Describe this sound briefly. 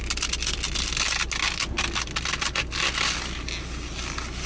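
Black leather gloves creaking, scraping and rubbing as they are pulled on and handled.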